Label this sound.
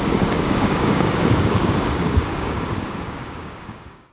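ocean waves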